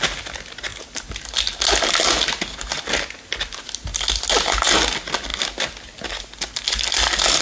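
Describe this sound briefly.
Panini Status basketball card packs being torn open and handled.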